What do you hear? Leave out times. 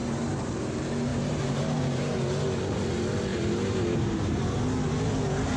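Engines of several dirt-track modified race cars running hard at once as they lap, their pitch rising and falling as they go on and off the throttle.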